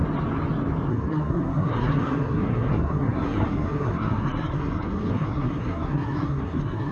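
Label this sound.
car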